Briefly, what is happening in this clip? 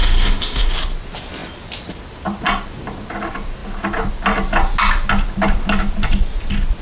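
Wire brush scrubbing a hot steel tractor hitch bracket clamped in a vice, in several spells of quick scratchy strokes.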